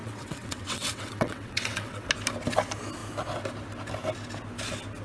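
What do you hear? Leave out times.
Scattered small clicks and scrapes of hinges being handled and pushed into slots along a model aircraft's control surface, over a steady low hum.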